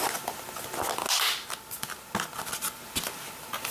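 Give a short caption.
Hard plastic toy track pieces being handled, fitted and snapped together, making irregular clicks, knocks and clatters, some in quick runs.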